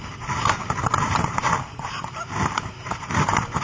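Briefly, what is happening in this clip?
Inflatable snow banana boat towed over snow by a snowmobile.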